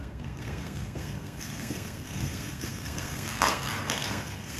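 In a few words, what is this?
plastic bag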